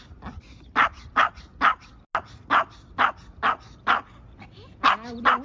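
A Maltese dog barking in short, sharp yaps about twice a second, protesting at riding in a pet stroller. Near the end the barks turn into a longer whining yelp that wavers in pitch.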